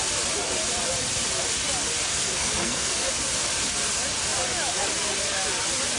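Santa Fe 3751, a 4-8-4 steam locomotive, standing at rest and hissing steam steadily, with the chatter of a crowd around it.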